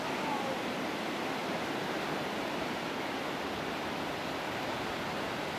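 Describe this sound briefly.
Rough ocean surf breaking without a pause, a steady rushing noise.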